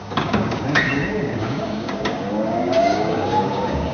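Wheel balancing machine spinning up a tyre and alloy wheel, its whine rising steadily in pitch and then levelling off near the end. A few knocks come first, about half a second and a second in, as the wheel is mounted and the hood is lowered.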